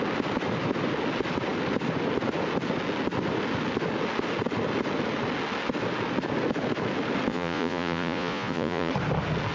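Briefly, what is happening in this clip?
Professional aerial fireworks display: a dense, unbroken barrage of shell bursts and rapid crackling, many reports overlapping with no pause.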